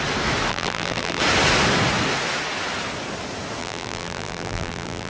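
A rushing noise like surf, swelling to its loudest about one and a half seconds in and then easing off.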